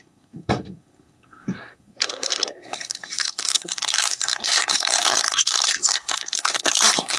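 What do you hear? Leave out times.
Foil trading-card pack being torn open and its wrapper crinkled.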